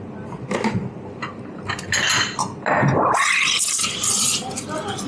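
Espresso-bar work: clinks and knocks of cups and tools, then loud hissing bursts through the middle, broken by a short sound that sweeps down in pitch.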